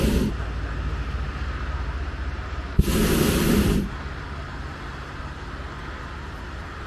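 Hot air balloon's propane burner firing in short blasts of loud hiss, each about a second long: one cuts off just after the start, and another opens with a click about two and a half seconds in. A steady low rumble runs underneath.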